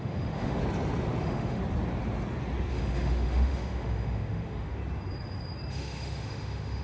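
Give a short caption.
Light rail tram passing on a city street.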